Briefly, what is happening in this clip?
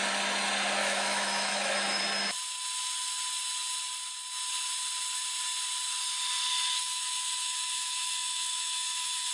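Metal lathe running and cutting a metal rod.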